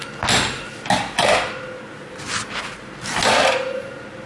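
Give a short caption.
Metal loaf tin knocked and set down against a wire cooling rack while a baked sandwich loaf is turned out of it: a string of about ten sharp clanks at uneven intervals, several with a short metallic ring.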